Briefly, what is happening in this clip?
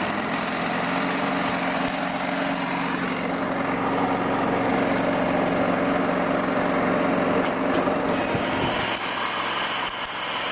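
John Deere lawn tractor engine running while it tows a seven-gang reel mower through the grass.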